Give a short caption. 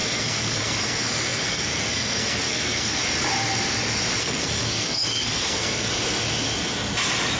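Steady, loud machinery din of a steel fabrication shop: a low hum under a continuous hiss.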